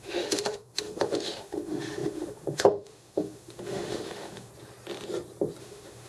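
A flat screwdriver prying and working a rubber U-cup seal off a metal pinch-valve piston: irregular rubbing and scraping of rubber and steel, with a few sharp clicks as the part is handled.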